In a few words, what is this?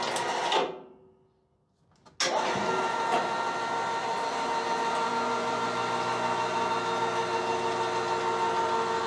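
elevator motor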